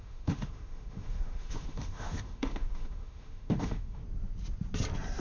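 Cardboard boxes being shifted and bumped on a shelf while a box is pulled out: a handful of dull knocks with scuffing and rustling between them.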